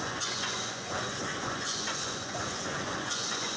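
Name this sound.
mesh welding machine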